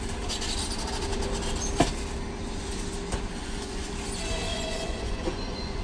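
Passenger coaches of a train rolling slowly into a station, a steady low rumble with two sharp knocks from wheels or couplers about two seconds apart. Near the end comes a faint high-pitched squeal as the brakes slow the train.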